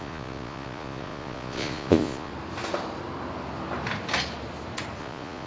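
A printed circuit board turned over and set down on a workbench, with one sharp knock about two seconds in, followed by a few lighter clicks and taps of handling.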